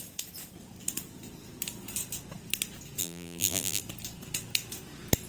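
Metal wire mesh for a tractor's front grille being cut with a hand cutting tool: irregular sharp snips and metallic clinks, with a quick cluster of jingling near the end.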